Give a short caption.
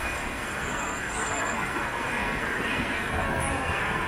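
City street traffic: a steady rumble and hiss of passing cars and scooters, swelling as vehicles go by.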